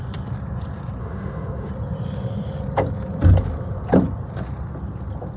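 A few knocks and one loud low thump about three seconds in, over a steady high drone of insects and a low rumble.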